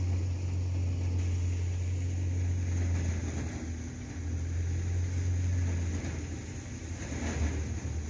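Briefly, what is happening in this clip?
Tractor-driven wheat thresher, powered by a Massey Ferguson 385 diesel tractor, running steadily with a deep, even drone that dips slightly a few times.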